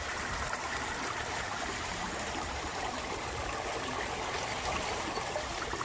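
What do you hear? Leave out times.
Storm runoff rushing steadily down a grassy ditch and pouring into a concrete drain basin.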